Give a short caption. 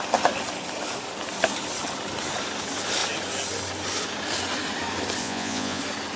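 Off-road 4x4 engines running low and steady as the vehicles crawl slowly over rock.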